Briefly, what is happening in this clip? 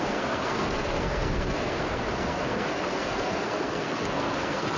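Sea water washing and lapping against shoreline rocks, a steady rushing wash that swells a little now and then, with some wind on the microphone.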